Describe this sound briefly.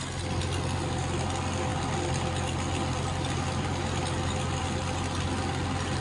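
Sonalika tractor's diesel engine running steadily under load, driving a trencher that digs a pipeline trench.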